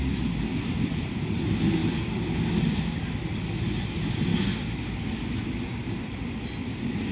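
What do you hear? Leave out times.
Savanna ambience: a steady high-pitched insect drone.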